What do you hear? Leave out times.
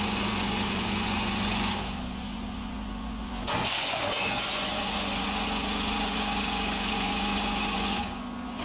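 A grain weighing and packing machine running, its vibratory feed trays giving a steady electric hum under the hiss of grain streaming along them.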